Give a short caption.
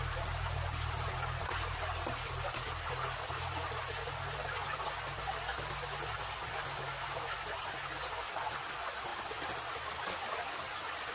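Steady high-pitched insect chirring, typical of crickets.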